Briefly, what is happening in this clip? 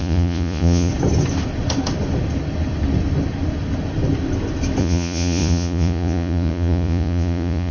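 Suburban diesel railcar running along the line, heard from inside at the front: a steady rumble of engine and wheels, with scattered clicks as the wheels cross rail joints.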